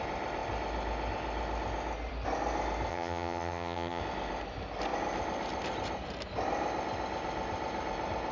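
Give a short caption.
RC hooklift truck's hydraulic pump running in a steady whine as the hook arm lifts a roll-off container, cutting out and starting up again several times. A warning beeper sounds in regular beeps throughout.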